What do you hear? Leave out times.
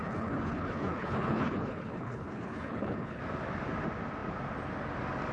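Diesel semi-truck engines idling, a steady mechanical running with faint humming tones.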